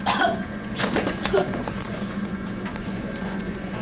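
A young woman's short, hiccup-like choking gasps and coughs in the first two seconds, acted out as if she has swallowed something harmful, over a steady low hum.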